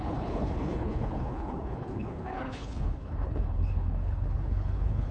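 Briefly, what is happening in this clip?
Trucks and vans passing in convoy.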